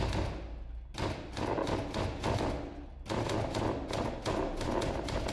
desk, mladinska, maribor - typewriter and radio
writing ”the future” text, few minutes fragment ...